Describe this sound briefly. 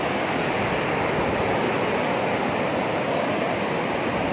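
Sea surf breaking along a sandy shore: a steady, even rushing of waves.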